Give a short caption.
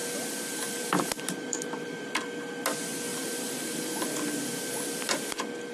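Scattered sharp metal clicks and clinks of hand tools, some in quick runs, from a ratchet and socket working the cap bolts of a connecting rod held in a rod vise. They sit over a steady background hum.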